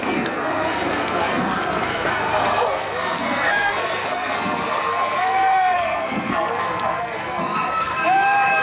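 Spectators on the riverbank shouting and cheering a passing rowing eight, many voices overlapping, with long held shouts about five and eight seconds in.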